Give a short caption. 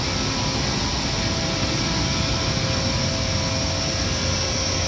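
1998 Giddings & Lewis 72-inch CNC vertical boring mill running: a steady machine hum with a few steady whining tones.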